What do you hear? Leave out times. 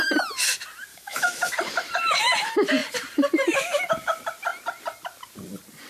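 Puppy growling and yapping in rapid chattering runs, guarding the lap it sits in against another puppy.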